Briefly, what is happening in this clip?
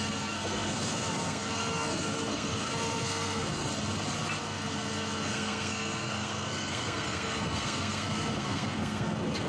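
Hitachi crawler excavator working: its diesel engine runs steadily under a held hydraulic whine, with a few clanks and knocks as the bucket digs and dumps sand and rock.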